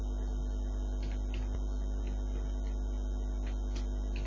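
Steady electrical mains hum with a few faint clicks.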